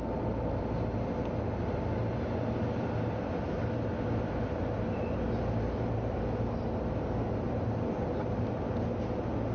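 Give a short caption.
Steady hum heard in the driving cab of a JR East E233 series electric train standing still, with a few constant tones and no change in level.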